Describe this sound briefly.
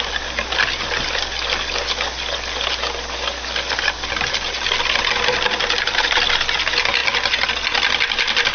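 Wire whisk beating a wet batter in a mixing bowl.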